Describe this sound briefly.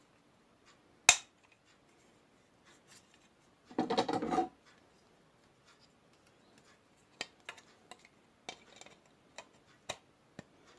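Plastic parts of a model airliner being handled and fitted together by hand: scattered small clicks, scrapes and rubs, with a couple of louder knocks, one sharp click and a short rustling scrape along the way.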